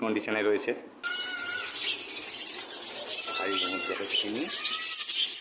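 Many cage birds in a breeding aviary calling together: a dense chatter with several clearer drawn-out calls standing out, starting abruptly about a second in.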